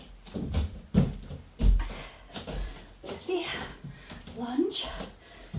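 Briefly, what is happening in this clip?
Bare feet and hands landing on a foam mat in irregular thuds during burpees and lunges, with hard breathing between.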